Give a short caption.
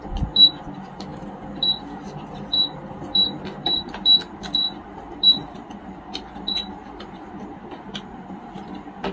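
Close-up eating noises: chewing a bite of fried chicken with short, sharp wet mouth clicks.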